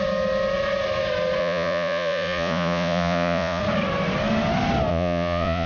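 FPV racing-style drone's electric motors and propellers whining in flight, a steady pitched hum whose pitch wavers about two thirds of the way through and settles a little higher near the end.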